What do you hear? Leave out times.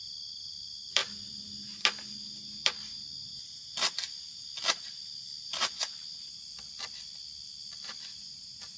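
Night-time insect chorus: a steady high-pitched trilling.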